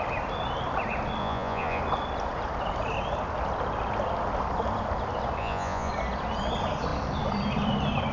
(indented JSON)
{
  "title": "Hinterweidling, Weidlingbach - alluvial forest with small stream and birds",
  "date": "2012-06-08 14:00:00",
  "description": "alluvial forest(softwood) with small stream and forest birds singing. Zoom H1 (XY stereo) in DIY blimp type fluffy windshield.",
  "latitude": "48.27",
  "longitude": "16.27",
  "altitude": "252",
  "timezone": "Europe/Vienna"
}